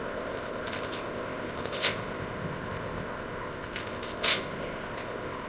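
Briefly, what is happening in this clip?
Boiled eggs being cracked and peeled by hand with a knife over an enamel bowl: a handful of short, sharp shell crackles and taps.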